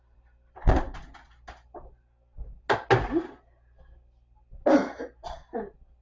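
A woman coughing in three short fits about two seconds apart, each a strong cough followed by a few smaller ones.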